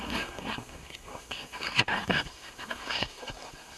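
Handling noise as a camera is passed from hand to hand: irregular knocks, clicks and crunchy rustles. The loudest is a sharp knock about two seconds in.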